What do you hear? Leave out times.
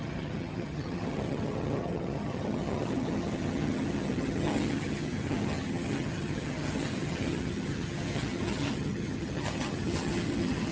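Freight train of tank wagons passing.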